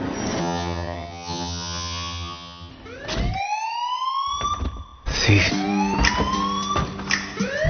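A security alarm siren wailing in rising sweeps, about one every two seconds, set off by the laser beams. In the second half, sharp hits and a low pulsing beat join it.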